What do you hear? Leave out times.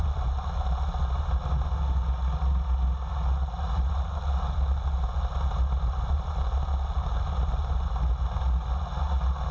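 Motorcycle engine running steadily as the bike rides along a dirt forest trail.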